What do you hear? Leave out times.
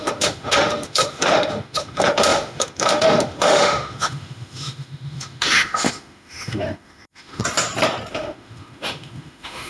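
Irregular clicks and metal knocks.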